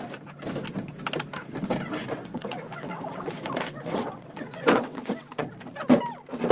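Clicks and knocks of plastic scooter body panels and hands working on a Honda PCX125's front cowl and brake lever, with a few louder knocks in the second half, over a steady low hum.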